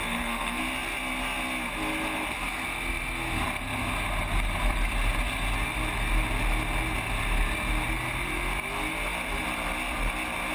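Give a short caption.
Race car engine running hard under racing load, heard from inside the cockpit over a constant roar of wind and track noise. Its pitch sweeps up and down several times as the car goes through the turns and straights.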